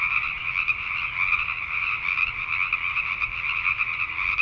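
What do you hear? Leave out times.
A dense chorus of Pacific tree frogs (Pacific chorus frogs), many males calling over one another without a break.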